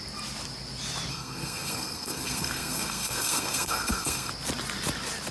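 Footsteps on grass and light knocks from a handheld phone being carried while walking, with a couple of sharper taps about four seconds in. A steady high-pitched hum runs underneath.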